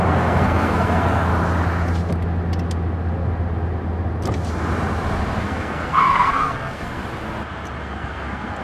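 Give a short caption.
Car driving along a road at a steady pace: a low engine drone under tyre and road noise.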